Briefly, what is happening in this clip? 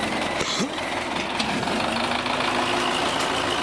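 Diesel engine of a wheeled front-loader tractor running as it manoeuvres, its sound swelling and easing.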